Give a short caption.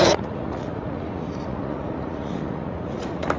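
Darkstar skateboard's wheels rolling over rough asphalt, a steady grinding rumble.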